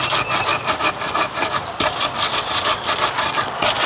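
Hand-held stone pestle grinding fresh red chillies in a thick wooden mortar: a quick, even run of scraping, crushing strokes of stone against wood as raw sambal is pounded.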